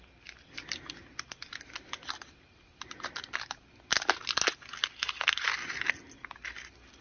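Small plastic zip-top bag crinkling and crackling as it is handled and opened, in short faint bursts that grow busier about three and a half seconds in.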